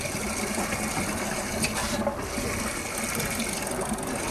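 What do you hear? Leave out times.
Water sloshing and lapping against the hull of a small fiberglass boat, a steady wash with a faint low hum underneath.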